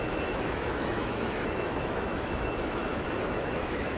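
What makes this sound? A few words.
jet airliner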